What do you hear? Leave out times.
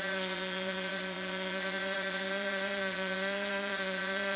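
A woman's long, steady closed-mouth hum on one low note: the humming exhale of bhramari (bee breath) pranayama.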